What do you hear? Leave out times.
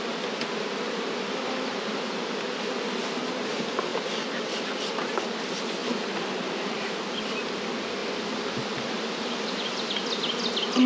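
Honey bees buzzing in a steady, dense hum around an opened hive. Scattered light knocks come from the wooden hive boxes and frames being handled.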